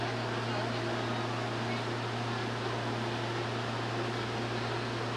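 Steady low hum and even rushing noise of Hong Kong MTR subway ambience, with faint voices in the background.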